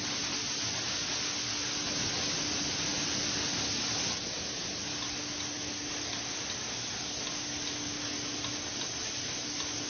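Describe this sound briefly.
Automatic shoe-outsole spraying machine running: a steady, loud spray hiss.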